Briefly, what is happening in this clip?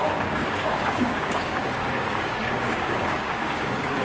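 Rain falling on a puddled paved walkway, with many small drop splashes ticking at random over a steady wash of running water from a drainpipe outlet.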